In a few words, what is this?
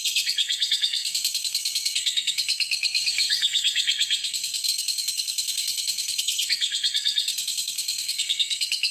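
lovebird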